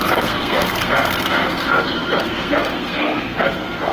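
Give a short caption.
Tinplate standard-gauge model train running past.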